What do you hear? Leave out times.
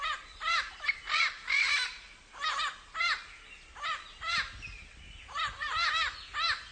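Amazon parrot calling.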